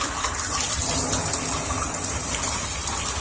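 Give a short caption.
Shower spray rushing steadily onto wet black patent-leather boots and white socks, splashing onto the tub floor.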